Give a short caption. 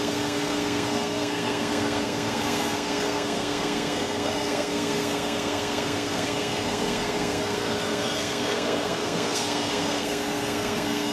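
StrojTOS MC80 five-axis milling machine cutting a cast workpiece: steady machining noise with a constant two-pitched hum from the running spindle.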